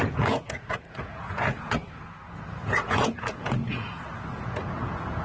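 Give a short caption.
Clusters of sharp clicks and knocks from hands working on a brake booster and the parts around it under the hood.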